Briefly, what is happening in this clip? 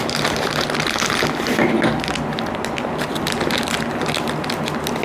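Plastic hardware bag crinkling and rustling as hands dig bolts and butterfly nuts out of it, with small clicks of the metal parts.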